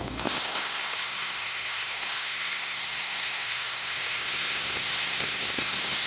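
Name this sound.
electric arc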